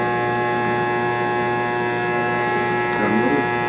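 Electric hair clippers buzzing steadily during a haircut, a constant mains-pitched hum. A brief voice sound rises over it near the end.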